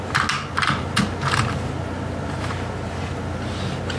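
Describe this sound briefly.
Plastic Lego pieces clicking and knocking as a Lego spaceship model is handled and seated into a Lego Technic gantry crane.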